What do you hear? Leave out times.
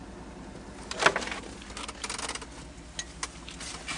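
Cadillac Escalade's 6.2 L L92 Vortec V8 idling steadily with a low hum.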